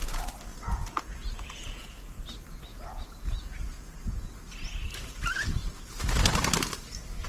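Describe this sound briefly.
Spotted doves flapping their wings in several brief flurries.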